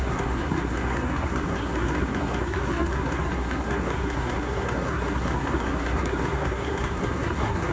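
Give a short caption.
Same Buffalo 130DT tractor's air-cooled six-cylinder diesel running.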